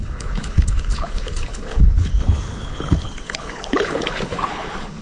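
Kayak being handled and dragged on the shore: a run of knocks and scrapes over a low rumble, easing after about three seconds. A faint high whistle-like tone runs briefly past the middle.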